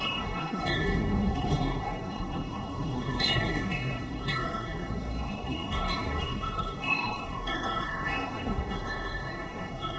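Soft chimes ringing, a new note struck about every second, the notes overlapping and dying away slowly.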